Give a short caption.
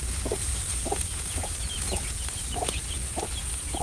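Pork ribs sizzling as they cook.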